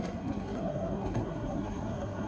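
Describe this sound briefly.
Škoda 13T low-floor tram rolling slowly past close by on curved track, running with a steady whine.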